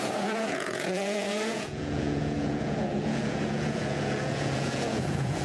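WRC Rally1 car's turbocharged four-cylinder engine revving hard, its note rising in pitch over the first two seconds. About two seconds in the sound changes abruptly to another shot, where the engine holds a steady high note and then dips in pitch near the end as the car goes by.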